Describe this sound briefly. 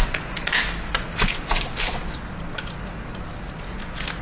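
Large kitchen knife cracking through a Maine lobster's shell as it is split in half lengthwise, knocking against a wooden cutting board. A string of irregular clicks and crunches, with a few louder cracks scattered through.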